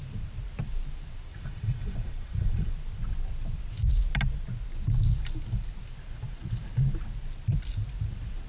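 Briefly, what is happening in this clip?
Water slapping and knocking against a small boat's hull in low, uneven thumps.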